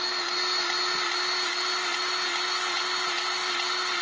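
Battery-powered grease gun running with a steady, even-pitched motor whine as it pumps grease into a suspension grease fitting.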